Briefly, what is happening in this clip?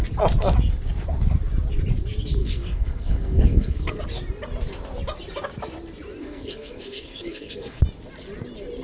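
Pigeons cooing over and over, with many short, high bird chirps throughout.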